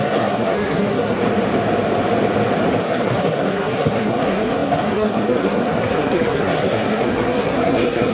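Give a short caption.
Bombardier T1 subway car running at a steady speed through a tunnel, heard from inside the car: an even rumble of wheels on rail with a faint tone held at one pitch.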